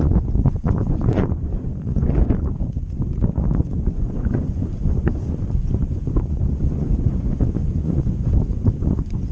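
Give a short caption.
Wind buffeting a GoPro's microphone, heavy and rumbling throughout, with the hoofbeats of a horse being ridden along a grassy track.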